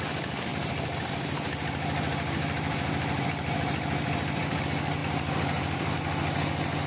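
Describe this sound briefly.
A bandsaw mill runs steadily as its blade saws slabs off a log.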